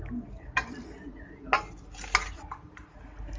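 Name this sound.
spoon on plate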